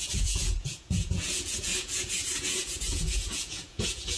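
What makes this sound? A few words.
paintbrush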